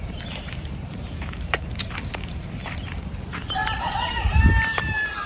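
A rooster crowing once, one long call of about two seconds starting about three and a half seconds in, over a low background rumble.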